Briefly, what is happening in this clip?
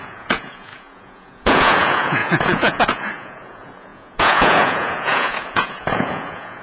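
Aerial fireworks bursting overhead.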